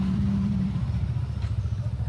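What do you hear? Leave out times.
Two motor scooters riding past close by, their small engines running steadily.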